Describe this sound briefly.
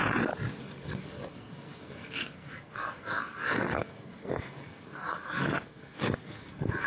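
Hands crushing molded baking soda lumps and squeezing the loose powder: a run of irregular soft crunches.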